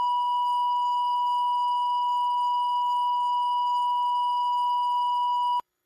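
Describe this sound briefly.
1 kHz test tone played with colour bars.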